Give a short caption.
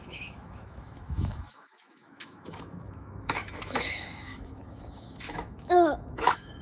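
Handling noise from a phone being moved about and set down.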